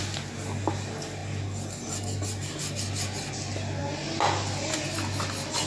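Large kitchen knife scoring a whole snapper on a plate, with quiet rasping cuts through the skin. A few light clicks and one sharp knock about four seconds in.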